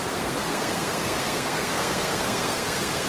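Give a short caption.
Steady rush of ocean surf breaking and washing up the beach, an even hiss with no separate events.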